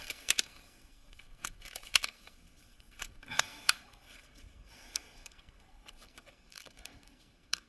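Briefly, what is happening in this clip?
Multi-pump pneumatic air rifle being pumped by hand to charge its air reservoir.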